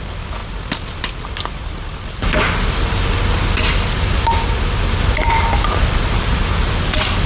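Scattered sharp cracks and knocks of branches being handled and broken for firewood. A steady low rumble sets in about two seconds in.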